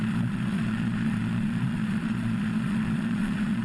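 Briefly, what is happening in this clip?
Cobalt 263's MerCruiser 496 8.1-litre V8 sterndrive running steadily at cruise, with wind and water rushing over the bow-mounted camera.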